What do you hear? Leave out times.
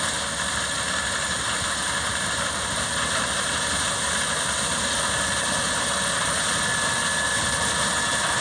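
Case IH 5140 Axial-Flow combine harvesting rapeseed: its diesel engine and threshing machinery run steadily with a thin, high, steady whine over the engine. The sound gets steadily louder as the combine approaches.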